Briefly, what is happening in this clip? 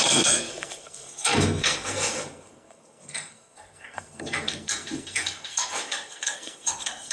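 Metal clanks and rattles from handling a wood lathe's fittings while the lathe is stopped: the chuck key and the cast-iron tool rest being set in place.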